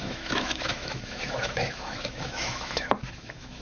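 A hand mixing butter into a flour mixture in a baking pan: irregular soft squishing and rustling with small ticks, and one sharper click a little after three seconds in.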